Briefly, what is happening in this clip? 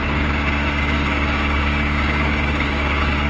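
Gyrocopter engine idling steadily on the ground, an even, unchanging drone.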